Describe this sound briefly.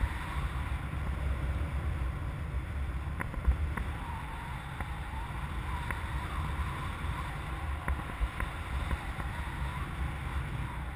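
Wind rushing and buffeting over the microphone of a camera on a hang glider in flight.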